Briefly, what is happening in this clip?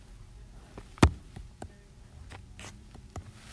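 Stylus tapping and drawing on an iPad's glass screen: a few soft, separate clicks and knocks.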